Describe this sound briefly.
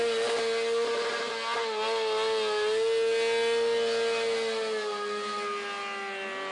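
Loud motorcycle engine held at high revs through a stationary burnout, the rear tyre spinning and smoking on the asphalt.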